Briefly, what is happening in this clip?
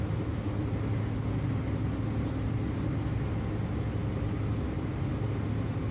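Steady rumble and hum inside an EG2Tv Ivolga electric train.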